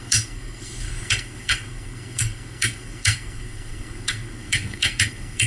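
Irregular sharp clicks, about seventeen in six seconds, from a switch on the front panel of a homebrew ICM7216B frequency counter being worked to change its readout and mode. A faint low hum runs beneath.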